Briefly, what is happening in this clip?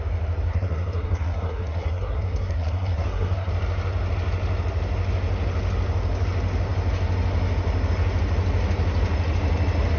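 Freight train's diesel locomotive approaching and passing close by, its engine running with a heavy, steady rumble that is loudest as the locomotive goes past.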